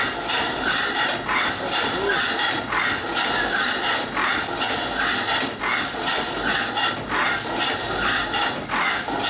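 Homemade steam engine running under steam, its exhaust chuffing in a quick, even rhythm with a constant hiss of escaping steam.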